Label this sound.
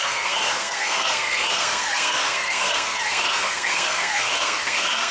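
belt sander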